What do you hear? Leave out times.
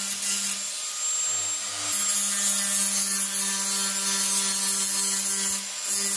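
Electric angle grinder grinding steel car body panels: a loud, steady high whine with a hiss.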